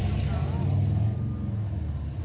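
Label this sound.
vehicle engine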